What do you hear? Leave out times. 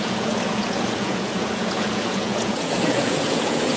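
Steady rush of a shallow forest stream spilling over a small rock cascade.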